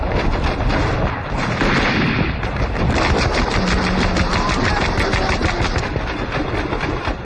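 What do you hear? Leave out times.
Battle gunfire: rapid bursts of machine-gun fire mixed with rifle shots.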